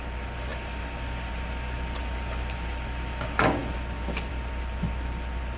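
Scissors snipping through paper: a handful of short, scattered snips, the loudest about three and a half seconds in.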